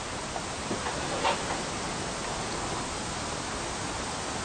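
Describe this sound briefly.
Steady, even hiss of background room noise.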